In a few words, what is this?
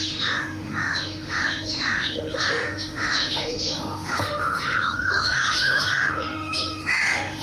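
house sparrow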